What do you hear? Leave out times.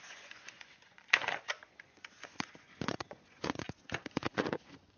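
Hard plastic parts of a Shark Apex DuoClean vacuum being handled and fitted together by hand, with the motor off: irregular clicks, knocks and rattles of plastic on plastic.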